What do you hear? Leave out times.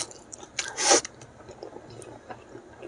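Close-miked chewing and biting of a mouthful of rice with sambal petai, with scattered crisp crunches and clicks and a few louder crackles.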